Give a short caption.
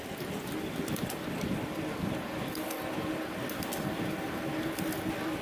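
A pack of mountain bikes rolling together on asphalt, heard from a bike-mounted camera, with indistinct voices of riders and spectators around and a few short clicks.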